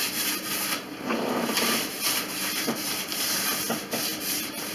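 Paper towel brushed in repeated strokes over bare wooden boards, wiping off the loose splinters raised by scoring the wood with a wallpaper scraper.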